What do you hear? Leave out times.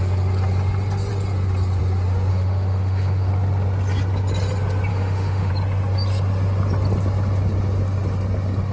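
Heavy earthmoving machinery with a diesel engine running steadily as a loud low drone.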